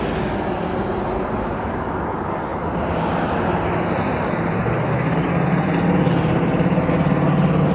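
Road traffic, with a motor vehicle's engine hum growing louder over the last few seconds.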